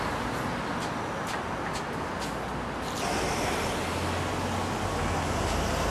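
Road traffic on a city street. About three seconds in, a vehicle passes close by: its engine rumble and tyre noise grow louder for about three seconds, then drop off suddenly.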